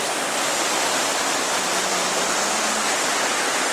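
Whitewater rapids of Whatcom Creek rushing steadily just below the footbridge.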